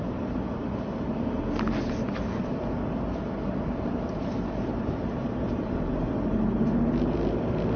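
Steady car cabin noise, the engine and road rumble heard from inside the car, growing slightly louder near the end, with a few faint clicks.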